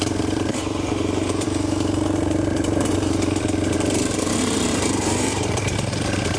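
Dirt bike engine running steadily at low revs, close to the rider's helmet, as the bike sets off slowly along a dirt track about halfway through.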